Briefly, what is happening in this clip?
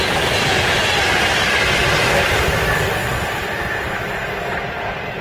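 Class 390 Pendolino electric express passing at speed.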